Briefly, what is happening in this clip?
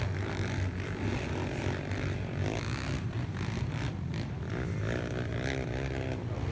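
Several racing ATV engines run at speed around a dirt track, heard as a steady, loud low drone from the pack.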